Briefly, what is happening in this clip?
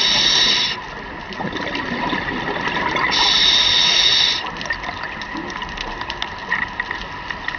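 Scuba diver breathing through a regulator underwater.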